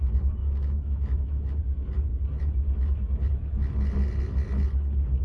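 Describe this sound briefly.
Steady low rumble while riding up in a bubble-canopy chairlift.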